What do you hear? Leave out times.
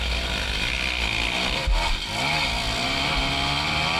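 Honda CRF250's single-cylinder four-stroke engine through an HGS aftermarket exhaust, running under load on a dirt trail, its pitch rising and falling with the throttle.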